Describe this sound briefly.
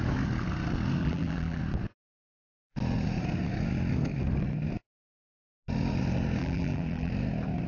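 Quad bike engine revving up and down as the ATV spins on ice, its pitch rising and falling.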